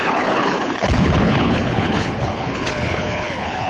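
Airstrike explosion on a building about a second in: a sudden deep boom followed by a long rumble that slowly fades, with people's voices around it.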